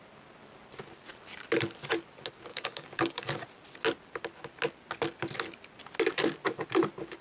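Clear plastic storage box and plastic die-cutting plates being handled and set down on a cutting mat, clattering in a quick, irregular run of clicks and knocks that stops shortly before the end.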